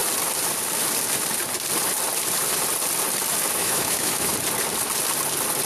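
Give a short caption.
A large flock of birds calling continuously under the steady hiss of heavy rain.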